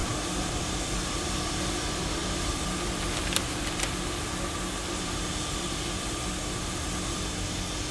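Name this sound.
background hiss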